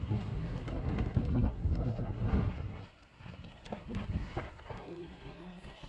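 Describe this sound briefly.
Mountain bike riding down dirt forest singletrack: wind rumbling on the microphone, tyres rolling over dirt and roots, and the bike's frequent rattles and knocks over the bumps.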